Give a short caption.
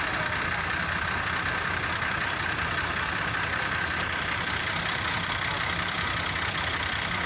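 Diesel tractor engines running steadily at idle.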